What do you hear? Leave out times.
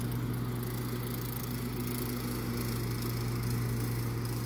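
Howard Price Turfblazer 48-inch walk-behind mower's engine running steadily under load while mowing grass.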